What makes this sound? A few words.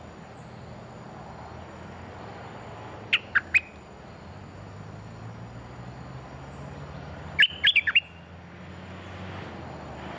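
bulbul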